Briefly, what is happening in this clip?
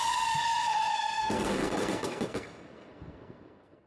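Fireworks.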